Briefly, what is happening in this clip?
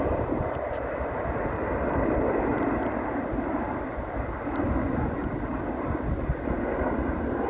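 Four-engine Airbus A380 jet airliner passing low overhead on approach with its landing gear down: a steady, noisy rumble of engines and airflow.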